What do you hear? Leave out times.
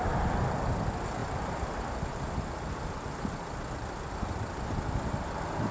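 City road traffic: car engines and tyre noise running steadily, heard from the roadside at a crossing.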